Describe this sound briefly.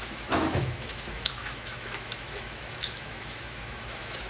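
Chopsticks clicking and scraping against a plate of food, with a few louder bursts of eating noise, over a steady low hum.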